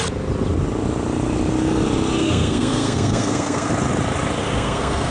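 A vehicle running: a steady low rumble with a faint engine hum.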